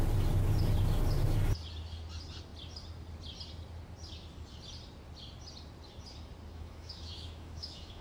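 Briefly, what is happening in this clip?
Small birds chirping repeatedly over faint outdoor background noise.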